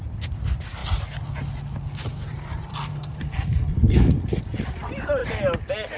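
Pickup basketball on an outdoor court: wind rumble on a phone microphone, scattered knocks of play, and a loud dull thump about four seconds in. Near the end a man breaks into high-pitched laughter.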